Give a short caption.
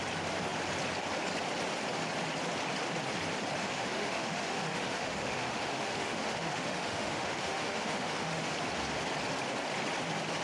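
Fast-flowing river rushing steadily past the bank, a constant, even wash of water noise.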